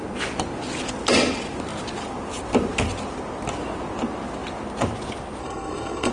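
Plastic push-pin retainers on an underbody splash shield being pried and popped out with a hooked pry tool: one loud snap about a second in, then several lighter clicks.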